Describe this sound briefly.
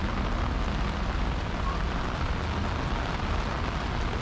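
Steady rain falling.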